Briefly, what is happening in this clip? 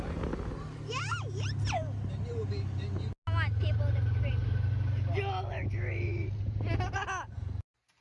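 Side-by-side four-wheeler on the move.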